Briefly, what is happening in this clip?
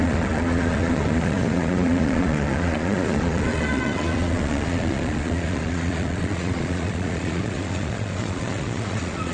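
Diesel locomotive hauling a work train with a crane car across an elevated rail bridge: a steady, loud rumble of engine and rolling wheels.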